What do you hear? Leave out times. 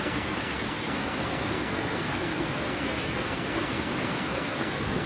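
Steady rushing and splashing of an indoor floor fountain's many water jets, with a murmur of voices.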